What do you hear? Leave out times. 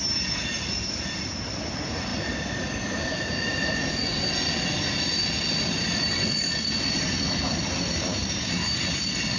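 Freight cars rolling past on a curve.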